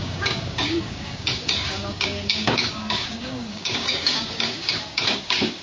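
A metal spatula clanking and scraping against a wok in quick, irregular strokes as fried rice with noodles (nasi goreng mawut) is stir-fried.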